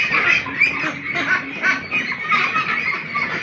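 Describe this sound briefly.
A large flock of 29-day-old hybrid ducks calling all together in a constant, overlapping chatter.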